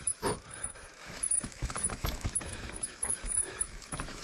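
Mountain bike rattling and clattering over roots and rocks on a steep dirt descent, with irregular sharp knocks and clicks from the chain, frame and suspension.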